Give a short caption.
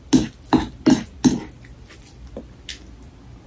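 Metal spoon scraping and clinking against a ceramic bowl while bibimbap is mixed.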